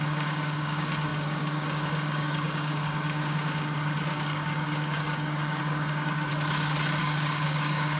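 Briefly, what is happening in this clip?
Electric grinder running steadily with a low hum while a small metal part is worked against the wheel.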